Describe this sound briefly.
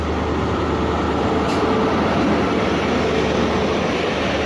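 Diesel engine of an HST's Class 43 power car running as the train draws slowly into the platform.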